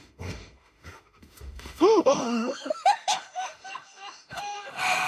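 A dog making odd pitched vocal noises while a person laughs hard. The loudest part is a sustained high-pitched sound near the end.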